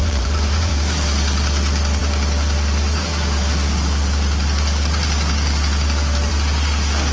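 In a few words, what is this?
excavator engine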